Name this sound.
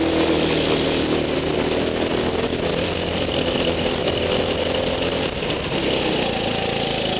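go-kart engine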